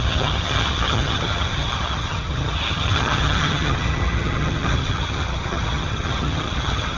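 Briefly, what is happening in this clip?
Wind buffeting the microphone and water rushing along the hull of a sailboat under way, a steady hiss and wash.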